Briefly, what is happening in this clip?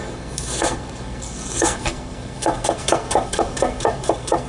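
Chef's knife chopping an onion on a wooden cutting board. First come slow, separate knocks of the blade on the board.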